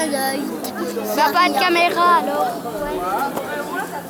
Mont-Saint-Guibert, Belgique - Soapbox race
A soapbox race in Mont-St-Guibert. Young children and gravity racer going very fast.